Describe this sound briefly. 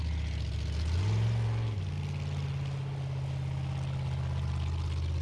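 Formula offroad buggy engine running hard and revving.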